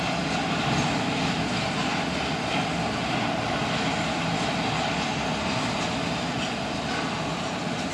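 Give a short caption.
Double-stack intermodal freight train rolling past: a steady rumble of container cars' wheels on the rails, heard from inside a car.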